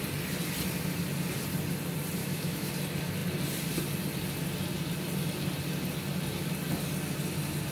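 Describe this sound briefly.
Chicken pieces frying in a wok, a steady sizzle over a constant low hum.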